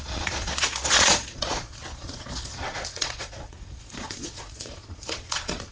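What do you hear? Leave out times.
Rustling and scraping of a fitted seat cover being pulled and tugged tight over a car headrest.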